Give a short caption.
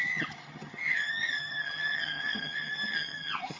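A child screaming: two long, high-pitched held screams.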